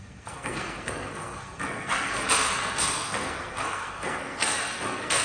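Table tennis rally: the ping-pong ball clicking in turn off the table and the paddles, about two hits a second, starting about half a second in after the serve toss. Each hit rings briefly and echoes in the room.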